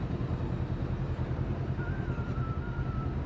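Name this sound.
motorcycle engine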